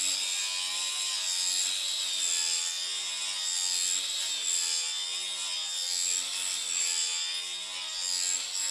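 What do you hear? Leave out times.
Cordless angle grinder grinding the steel edge of a lawn mower blade in a sharpening jig, a steady high whine over the rasp of the disc on the metal. Extra metal is being ground off the heavy end of the blade to balance it.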